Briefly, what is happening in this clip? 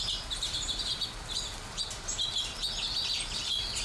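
A flock of small songbirds chirping and twittering continuously, many short calls and warbled phrases overlapping.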